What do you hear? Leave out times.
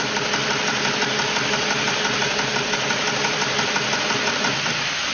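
Industrial computer-controlled pattern sewing machine running steadily as it stitches, its needle head working while the motor-driven clamp frame moves the work beneath it.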